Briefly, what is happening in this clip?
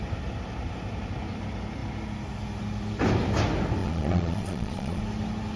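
Diesel engine of a Freightliner garbage truck with a Pak-Mor commercial side loader running steadily while the hydraulic arm works the dumpster, broken by several loud metal bangs and clanks as the container is dumped and set back down.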